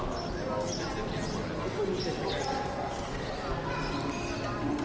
Soundscapes > Urban
Noon on the Piazza del Popolo, Montalcino, Italy
Noon at the Piazza del Popolo in Montalcino, Italy: indistinct conversations and bird sounds; the bells strike noon (12 times); then bells ring for about two minutes. Recorded with Zoom H1.
bells, Montalcino, Italy, Public-square, people, field-recording, birds